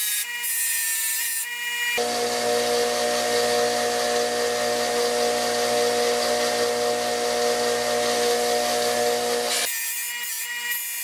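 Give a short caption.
Bench grinder running with an old pocketknife's metal held against its spinning wheel: a steady motor hum under a rough scraping hiss as the grime is cleaned off.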